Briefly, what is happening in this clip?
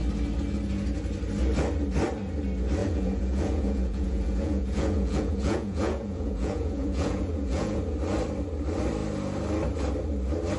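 Old Honda air-cooled inline-four motorcycle engine running at idle, revved up and allowed to drop back a few times.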